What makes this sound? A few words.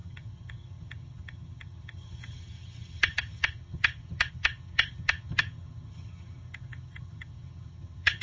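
phone keyboard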